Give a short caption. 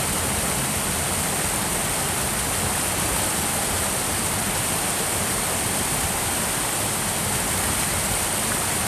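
Stream water rushing steadily over a small rocky cascade: a constant, even hiss of falling water.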